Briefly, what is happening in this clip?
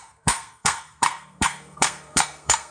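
Hammer knocking an electric motor's metal end cover into place on its housing.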